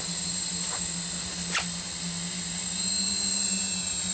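Hexacopter's motors and propellers humming steadily in the air as it climbs on return-to-launch, with one sharp click a little under two seconds in.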